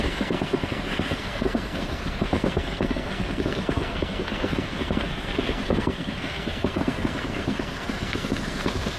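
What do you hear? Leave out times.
Bicycle tyres rolling over a path spread with crushed-stone winter grit: a steady crunching hiss with many small irregular crackles and pops as stones are pressed and flicked by the tyres.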